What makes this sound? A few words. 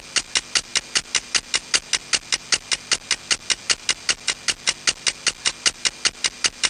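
clock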